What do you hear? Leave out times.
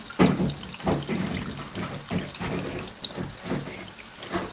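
Kitchen tap running into a sink of water as fresh leafy greens are washed, with splashing and swishing as the leaves are handled. A few sharp knocks stand out.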